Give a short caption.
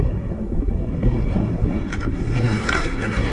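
Wind from the flight of a tandem paraglider buffeting the camera microphone: a low rumble that swells and eases.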